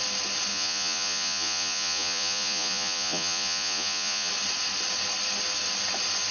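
Small fischertechnik electric motors driving their gearboxes, running steadily with a continuous high whir, with a couple of faint clicks along the way.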